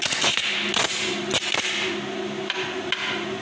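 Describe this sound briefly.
Stick (shielded metal arc) welding on steel: the electrode's arc crackling and spitting continuously, over a steady hum. There are a few short stretches of sharper hiss.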